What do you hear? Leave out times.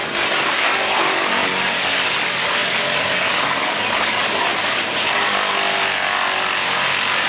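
Conehead trailer-mounted wood chipper running hard and chewing through logs fed in by a grapple loader. The engine note shifts in pitch as the logs are taken in, over a steady din of chipping.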